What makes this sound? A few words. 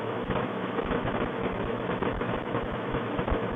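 computer mouse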